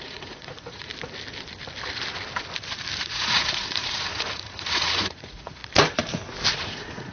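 A bow shot: one sharp, loud snap of the bowstring as the arrow is released, about five and a half seconds in, followed by a few fainter clicks. Before it comes a soft rustling hiss.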